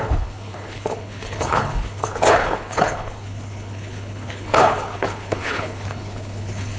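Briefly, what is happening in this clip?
A chef's knife slicing and chopping a hard block of palm sugar on a plastic cutting board.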